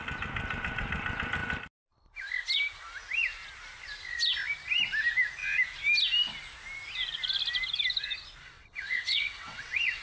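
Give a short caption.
Birds chirping, with many short calls and quick rising and falling whistled notes, the same run of calls seeming to repeat.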